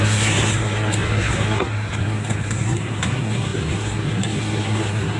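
Boat engine running with a steady low drone over a constant rushing noise, with a single sharp knock about two seconds in.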